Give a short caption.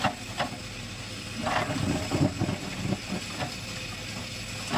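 Diesel engines of backhoe loaders running steadily while a backhoe bucket digs and scrapes through loose soil, with frequent irregular clanks and knocks from the bucket and arm.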